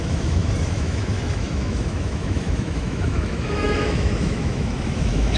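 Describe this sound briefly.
City street ambience.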